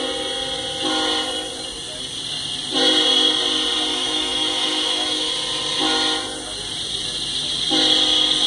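Freight locomotive's air horn sounding a chord in long blasts, three of them broken by short gaps, over the steady rumble and hiss of the freight train rolling past.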